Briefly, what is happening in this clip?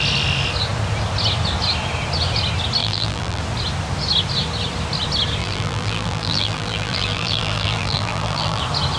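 Birds chirping and singing without pause, many short high notes in quick succession, over a steady low rumble.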